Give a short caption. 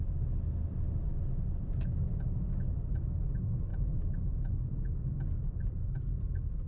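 A car driving along a road, with a steady low rumble of tyres and engine. Over the rumble runs a faint, evenly spaced ticking, and a few sharp clicks come through.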